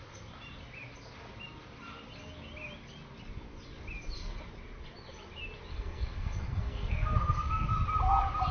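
Bangkok-bred zebra dove (perkutut) cooing a quick, pulsed series of notes about six and a half seconds in, lasting about two and a half seconds. Faint short chirps of small birds run throughout, and a louder low rumble swells under the cooing.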